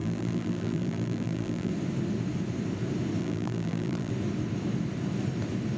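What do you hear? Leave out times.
Steady low rumble of a Boeing 787-8 airliner's cabin in flight, engine and airflow noise heard from a rear window seat as it descends toward landing.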